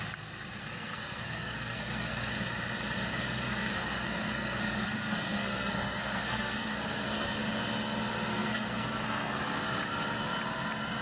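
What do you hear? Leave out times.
John Deere 7230R tractor's six-cylinder diesel engine running steadily under load while pulling a seed drill through the field, with a steady higher whine over the engine note. It grows gradually louder.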